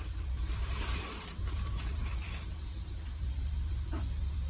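Ford F600 work truck's engine running at low speed with a steady low rumble as the truck creeps forward toward the plow mount.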